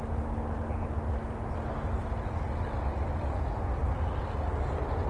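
Embraer E175's twin CF34 turbofan engines at climb power as the jet climbs out after takeoff: a steady low rumble that grows slightly louder.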